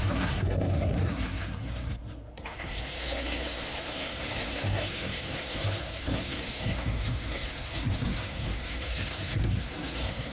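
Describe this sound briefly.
Cold water running from a kitchen tap into a stainless steel sink, splashing over boiled noodles in a mesh strainer as they are rinsed and rubbed by hand.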